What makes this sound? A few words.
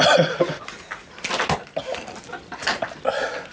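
egg impact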